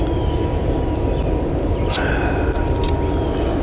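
Steady low outdoor background rumble with a thin steady high tone and a few faint short ticks, one about two seconds in.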